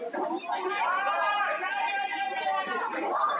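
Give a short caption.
Indistinct chatter of people talking in a bowling hall.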